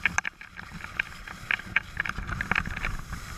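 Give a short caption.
Skis sliding and carving over soft snow, an uneven hiss and scrape, with wind rushing over the microphone.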